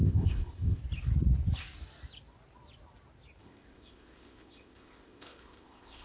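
Wind buffeting the microphone in uneven gusts for about the first two seconds, then dropping away to near quiet with faint scattered ticks and bird chirps.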